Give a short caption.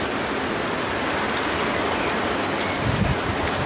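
Heavy rain falling in a steady hiss.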